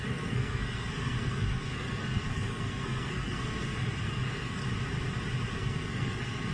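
Empanadas deep-frying in hot oil in a wok: a steady sizzle over a low, even hum.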